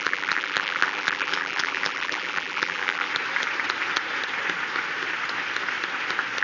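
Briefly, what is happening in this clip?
Audience applauding.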